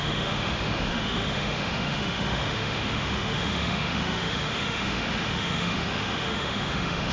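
Small canal work boat's engine running steadily as the boat moves, a constant low hum.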